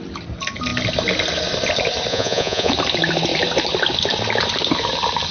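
Carbonated orange soda poured from a can over ice into a glass mug, starting about a second in. It is a steady pour with a dense fizzing crackle.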